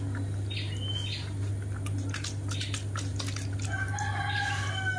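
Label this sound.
rooster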